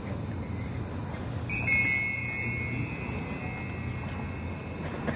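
Small metal chimes ringing: a bright, high ring starts suddenly about one and a half seconds in and fades, then two more strikes follow about two seconds later, each ringing out.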